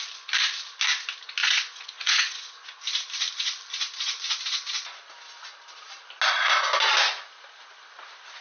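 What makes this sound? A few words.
frying pot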